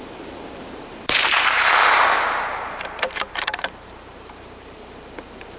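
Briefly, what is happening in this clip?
A single shot from a CZ 452 American bolt-action .22 LR rifle.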